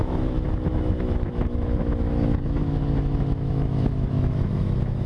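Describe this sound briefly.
Motorcycle engine heard from the rider's seat while riding.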